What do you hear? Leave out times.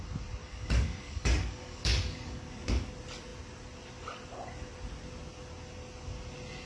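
Swimming-pool water sloshing and lapping against the pool edges, set surging by earthquake shaking, over a steady hum.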